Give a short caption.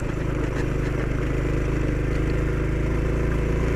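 Honda Pop 110i motorcycle's single-cylinder engine running at a steady speed while riding, with a steady rushing road and wind noise beneath it.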